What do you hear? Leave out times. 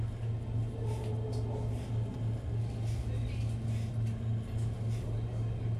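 Running noise inside an electric commuter train carriage: a steady low hum with occasional clicks and rattles, and faint tones that come and go.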